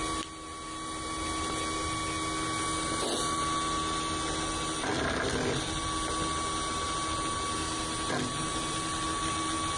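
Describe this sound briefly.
Steady electrical hum with a constant high whine from a powered-up Geeetech Prusa i3 Pro B 3D printer standing idle, broken by a few short knocks and a brief rustle of handling.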